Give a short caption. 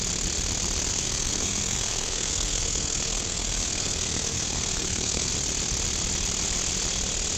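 Small 6.5 hp single-cylinder four-stroke engine of an off-road racing buggy running hard and steady, heard on board, under a steady hiss.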